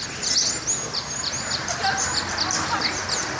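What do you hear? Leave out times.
Birds calling in the background: a busy string of short, high, downward-sliding chirps over faint outdoor noise.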